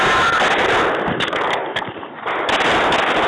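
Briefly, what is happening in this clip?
Rapid strings of pistol shots from a Smith & Wesson M&P, fired at arm's length and loud enough to pin the recording at full scale, with a few short pauses between strings.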